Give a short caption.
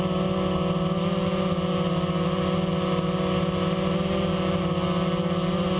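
Blade 350QX quadcopter's brushless motors and propellers running at a steady hover, heard close up from a GoPro mounted on the drone: a steady buzzing drone whine.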